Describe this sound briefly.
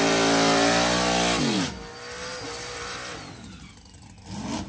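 Small-tire drag race car engines running loud at high revs.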